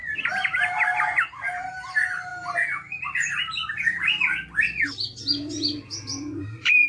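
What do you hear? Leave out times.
Caged drongo singing a varied, constantly changing string of chirps, whistles and harsh squawks, the mimicked phrases of other birds that keepers call isian. There are a couple of short pauses.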